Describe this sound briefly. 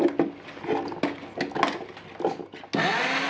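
A few knocks and clatter.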